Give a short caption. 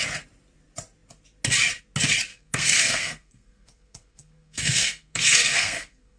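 Wire balloon whisk scraping and swishing through thick brownie batter in a plastic mixing bowl, folding in the flour with a series of separate strokes and short pauses between them.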